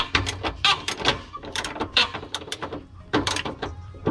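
Irregular sharp clicks and knocks of a hand tool and hands working on metal, several a second, as the bolts of a CNG cylinder's bracket in a car's trunk are being loosened, with camera handling noise.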